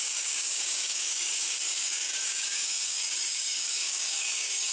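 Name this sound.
angle grinder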